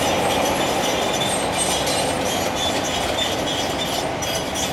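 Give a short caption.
Cat 336 Next Generation excavator's six-cylinder diesel running under load with its hydraulics working, while its demolition attachment crunches and scrapes through a concrete wall.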